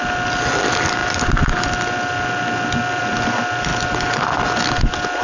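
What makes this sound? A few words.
footsteps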